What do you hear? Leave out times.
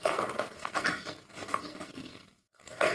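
Small cardboard box being handled and opened, with its wireless microphone case slid out.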